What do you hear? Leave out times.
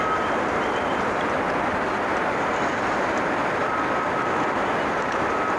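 Steady hum of construction machinery and traffic.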